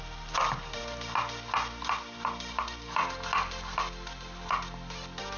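Kitchen knife cutting a garlic clove on a wooden cutting board: about ten sharp knocks at an uneven pace, roughly two or three a second, starting about half a second in and stopping about four and a half seconds in.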